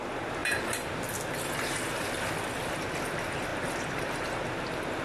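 Kitchen tap running into an aluminium saucepan in a steel sink, a steady splashing of water filling the pan. Two short sharp knocks come just under a second in.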